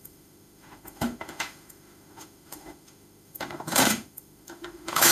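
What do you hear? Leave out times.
Hitachi D-E95 cassette deck being loaded by hand. A few light clicks come from its buttons and cassette door.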